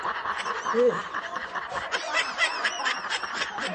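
Rapid, high-pitched snickering laughter: a fast string of short giggling notes that gets busier about two seconds in.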